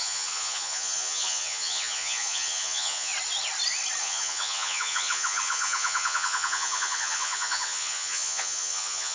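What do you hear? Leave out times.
Forest ambience.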